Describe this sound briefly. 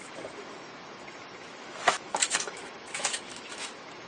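Paper and stencil handling at a craft table.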